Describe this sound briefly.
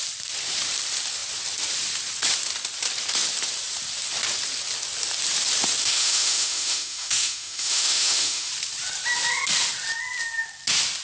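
Dry leaves and brush being swept and scraped with a stick in irregular swishes, with the crackle of burning brush during bush clearing.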